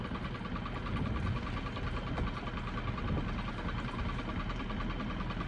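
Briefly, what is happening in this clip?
A small boat's engine idling steadily.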